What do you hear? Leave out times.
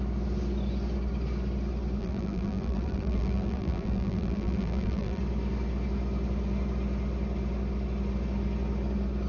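Fishing trawler's engine running with a steady, loud, unchanging low drone.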